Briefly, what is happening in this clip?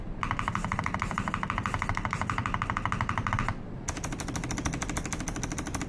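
Typing on a Medicine 60 mechanical keyboard with lubed Zealistotle switches on a PVD brass plate.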